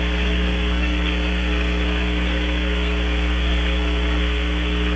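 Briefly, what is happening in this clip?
Steady electrical mains hum with a hiss, picked up by a wildlife nest camera's audio feed.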